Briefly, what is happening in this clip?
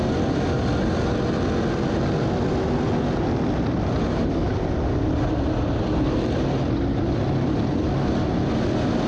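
Dirt-track race car's engine running loud and steady, heard from inside the cockpit.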